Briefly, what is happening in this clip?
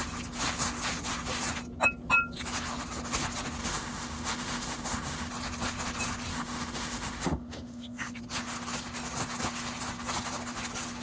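Soft, continuous crinkling and rustling of a thin plastic glove as the hand squeezes and works crumbly glutinous rice flour (shiratamako) and water in a glass bowl.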